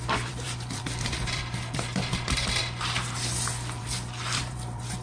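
Hands rubbing coarse salt into the skin of a raw whole duck on a plastic cutting board: soft rubbing and patting with scattered light taps and crackles, over a low steady hum.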